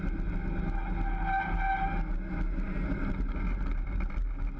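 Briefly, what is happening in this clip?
Steady rolling noise of a wheeled dryland mushing rig moving along pavement behind a dog team.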